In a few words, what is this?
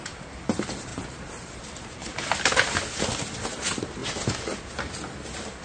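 packing paper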